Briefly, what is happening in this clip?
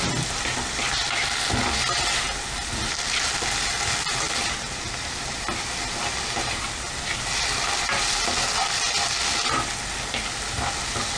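Sliced mushrooms and onion sizzling as they sauté in a frying pan, stirred with a plastic spoon. The sizzle swells in waves as the food is turned, with scattered clicks of the spoon against the pan.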